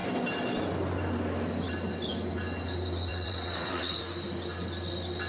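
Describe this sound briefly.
Caltrain EMD F40PH-type diesel locomotive hauling a commuter train into a station and rolling close past, its engine a steady low hum.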